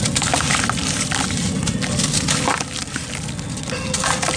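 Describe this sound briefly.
Dry sand-and-cement block being squeezed and broken apart by hand: irregular gritty crunching and crackling.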